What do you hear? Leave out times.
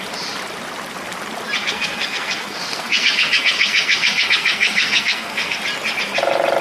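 Animal calls.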